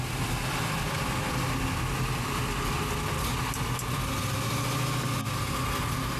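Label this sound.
car engine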